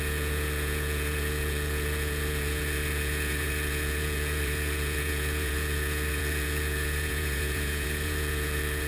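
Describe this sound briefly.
Sea Ray Sea Rayder jet boat's two-stroke engine running steadily under way.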